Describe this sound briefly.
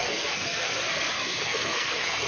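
Water of a small waterfall rushing and splashing over rocks, a steady hiss-like rush.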